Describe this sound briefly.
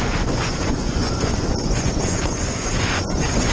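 Steady wind buffeting a windsurfer's action-camera microphone, mixed with water rushing and splashing past the moving windsurf board.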